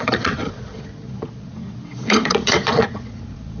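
Small die-cast toy tow trucks being handled: two short bursts of light clicks and knocks, about a third of a second in and again a little after two seconds.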